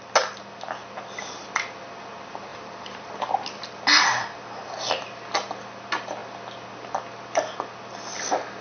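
A baby eating: wet chewing and mouth sounds, with scattered sharp clicks of a spoon against the bowl.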